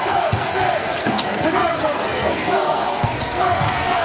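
Basketball sneakers squeaking repeatedly on a hardwood court, with a ball being dribbled and arena crowd noise behind.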